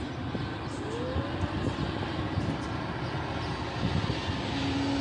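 Twin-engine jet airliner on final approach, its engines a steady rumble growing slowly louder as it comes nearer.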